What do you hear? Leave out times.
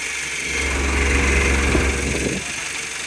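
Forklift engine running, its throttle raised and let off as the forks are inched forward.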